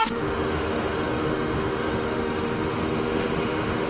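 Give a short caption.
CFMoto 400NK's parallel-twin engine running at steady revs while cruising at speed, with wind and road noise around it. The pitch stays level throughout, with no revving or gear changes.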